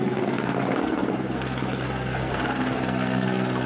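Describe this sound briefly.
Mil Mi-17-type five-bladed military helicopter flying in and passing nearly overhead, its rotor beat and turbine tones growing steadily louder.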